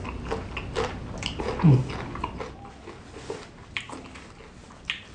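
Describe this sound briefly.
Close-miked chewing of a mouthful of raw green bird's eye chilies, with many short crunches and wet mouth sounds.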